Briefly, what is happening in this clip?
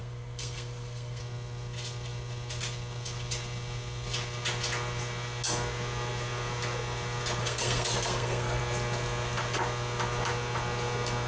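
Steady mains hum with scattered sharp metallic clicks and knocks as a steel electrical panel cover is set back in place and screwed down.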